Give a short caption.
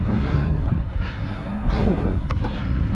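Wind buffeting the microphone of a head-mounted camera, a steady low rumble.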